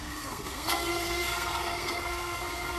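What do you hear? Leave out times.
Pro Boat Recoil 2 RC speedboat under power: its brushless electric motor gives a steady high whine over the hiss of water spray.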